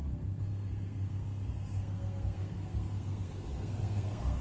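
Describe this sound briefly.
Motor vehicle engine running amid road traffic noise.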